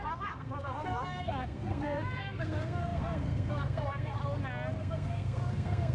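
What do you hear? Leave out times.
Several people talking close by in overlapping voices, as at a busy market stall, over a steady low rumble.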